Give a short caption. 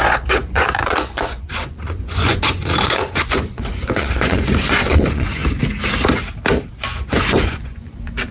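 Scissors snipping short slits into thick white cardstock along its score lines, a run of irregular cuts with the sheet rubbing and scraping as it is handled between them.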